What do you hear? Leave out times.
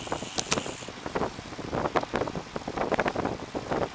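Wind rushing over the microphone of a camera on a moving bicycle, with frequent irregular knocks and rattles as the bike rolls over the path.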